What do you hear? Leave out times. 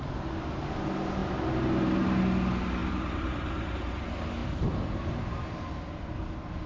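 City buses running and driving by on a wet road, their diesel engines rumbling.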